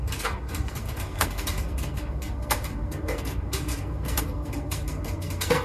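Firewood burning in a tent-sauna stove, crackling with many irregular sharp pops and snaps over a low steady rumble.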